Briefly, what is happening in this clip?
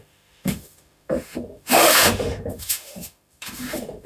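Cast-iron rebate plane cutting a rebate along a cedar rail by hand.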